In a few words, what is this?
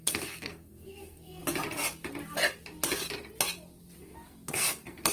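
spatula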